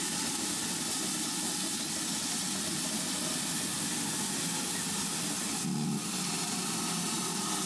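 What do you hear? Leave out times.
Steam locomotive 5199, a GWR large Prairie tank engine, standing with steam hissing steadily.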